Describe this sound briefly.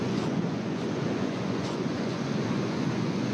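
Ocean surf breaking and washing up a sandy beach, a steady roar that slowly swells and eases, with wind buffeting the microphone.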